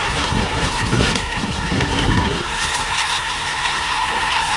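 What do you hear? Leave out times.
Steady high-pitched whine of electric ECO Expert class RC racing boats running at speed on the water, over a low wind rumble on the microphone.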